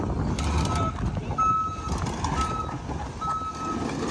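Caterpillar excavator's travel alarm beeping about once a second, six times, over the steady running of its diesel engine as the machine moves.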